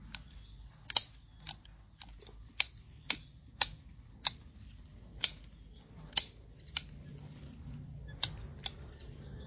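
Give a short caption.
Bonsai pruning shears snipping the branches of a water jasmine (Wrightia religiosa) tree.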